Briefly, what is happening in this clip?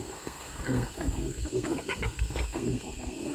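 Farm animals making short, irregular calls and feeding noises.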